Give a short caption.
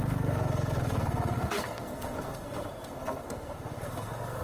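Motorcycle engine on its stock exhaust, heard from the rider's seat: running strongly under throttle.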